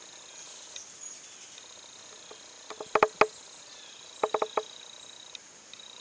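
White-tailed deer chewing an apple: two quick runs of sharp, loud crunches, a second or so apart, over a steady high buzz of insects.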